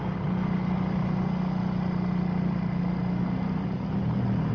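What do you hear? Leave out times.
A road vehicle's engine running steadily, a constant low drone, amid street traffic, with a couple of brief louder noises passing.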